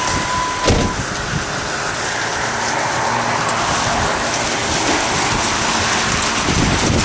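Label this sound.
truck engine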